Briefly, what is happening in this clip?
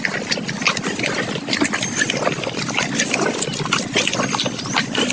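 A horse licking and mouthing a Himalayan pink salt block hanging on a rope: irregular clicks and smacks of its lips and tongue on the salt.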